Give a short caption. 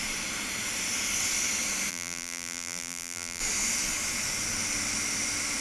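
Gravity-feed paint spray gun hissing as paint is sprayed in repeated passes.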